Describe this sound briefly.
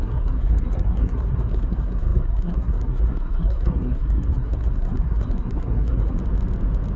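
Steady low rumble of a car driving along a paved road: engine and tyre noise at a constant cruising speed.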